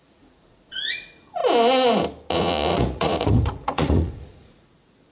Soundscapes > Indoors
Creaking wooden door v02
Creaking wooden room door closes